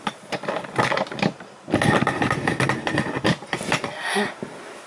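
Close-up handling noise: fingers tapping and fumbling at the camera, scattered clicks at first, thickening into a quick flurry of taps about two seconds in, then fading out near the end.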